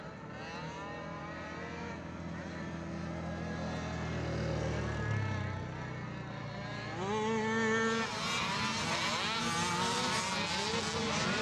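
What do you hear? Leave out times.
Small youth racing quad engines revving up and down as the throttle is worked.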